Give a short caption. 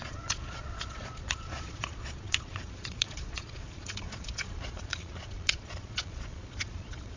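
A person chewing and biting braised egg and chicken close to the microphone.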